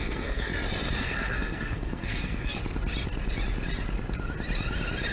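Electric 1/8-scale RC off-road car driving, its motor and drivetrain whining and shifting in pitch as it speeds up and slows.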